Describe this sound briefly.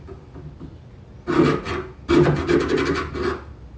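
Short, repeated scraping strokes of a hand scraper along the painted wooden legs of a chair, chipping the paint off for a distressed look.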